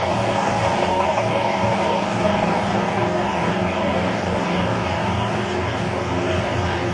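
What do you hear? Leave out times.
Maserati GranTurismo MC Trofeo race car's V8 engine running loudly at steady revs.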